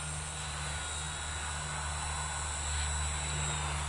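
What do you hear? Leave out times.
Blade mCP X micro RC helicopter flying, its electric motors and rotors giving a steady high whine that wavers in pitch as throttle and blade pitch change.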